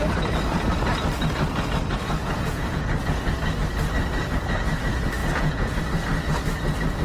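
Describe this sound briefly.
The 150 Case steam traction engine working under heavy load pulling a 36-bottom plow: a steady rhythmic beat of steam exhaust over a continuous low rumble.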